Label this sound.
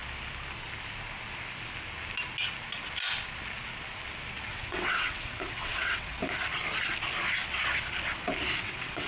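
stirring pan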